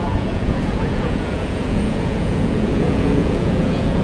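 Steady city road traffic noise, a continuous low rumble of cars and motorcycles, with faint voices mixed in.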